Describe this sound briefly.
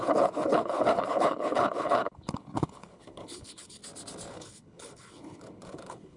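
Hand saw cutting through a plastic rain-gutter downspout pipe.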